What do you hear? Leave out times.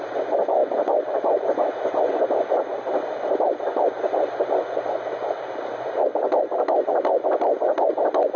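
Fetal heartbeat at 13 weeks picked up by a handheld pocket fetal Doppler and played through its speaker: fast, rhythmic whooshing pulses at about 140 a minute.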